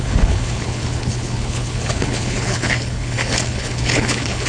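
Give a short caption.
Nitrile exam gloves being pulled on and adjusted.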